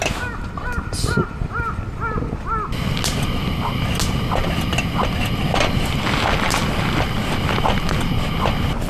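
A quick run of short squeaky chirps, about three a second, then from about three seconds in a pressure lantern hissing steadily with its mantle lit, with sharp metallic clicks as its valve and pump are handled.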